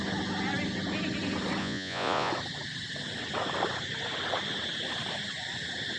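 Outdoor beach ambience: a steady low hum that cuts off about one and a half seconds in, under a steady high-pitched buzz.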